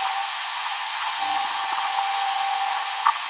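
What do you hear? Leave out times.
Handheld electric heat gun running on its low setting: a steady hiss with a faint whine as it blows hot air onto a strip of HDPE plastic and the kayak's plastic hull to melt them for a weld.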